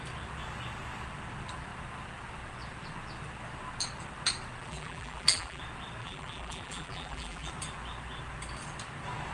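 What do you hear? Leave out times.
Metal spoon clinking against a plate while scooping rice.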